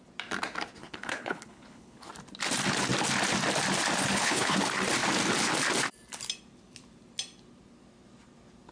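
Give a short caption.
Plastic drink-mix packet crinkling and tearing.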